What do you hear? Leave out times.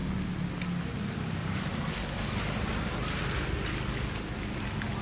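Rain falling steadily on wet pavement, with scattered drop ticks. A low hum from a vehicle engine runs underneath.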